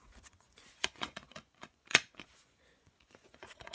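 Plastic DVD case being handled: scattered clicks and taps, one sharper click about two seconds in, and a quick run of small clicks near the end.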